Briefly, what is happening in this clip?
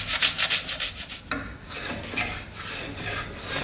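Hand filing and rubbing on the dagger's handle with a needle file: scraping strokes in several bursts with short pauses, one stretch a run of quick, regular strokes.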